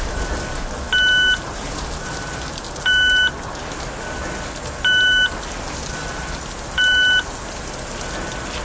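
Pedestrian crossing signal beeping slowly while the light is red: a short beep about once a second, every other beep louder, over a steady hiss and low rumble of the wet street.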